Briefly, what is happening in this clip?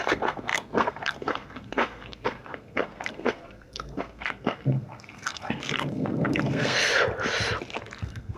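Close-miked chewing and wet lip-smacking of a man eating pulao rice and dal by hand, a quick irregular run of sharp mouth clicks.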